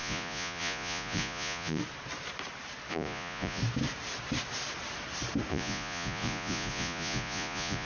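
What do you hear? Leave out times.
Long wooden rolling pin rolling dough out thin on a floured wooden board.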